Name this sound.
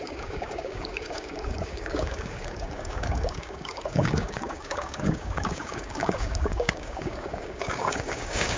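creek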